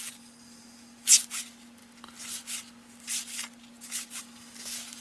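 1992 Topps baseball cards being slid one at a time off a hand-held stack, a series of short papery swishes, the loudest about a second in. A low steady hum runs underneath.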